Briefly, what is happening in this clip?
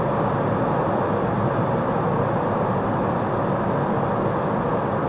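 Steady running noise of a tram heard from on board.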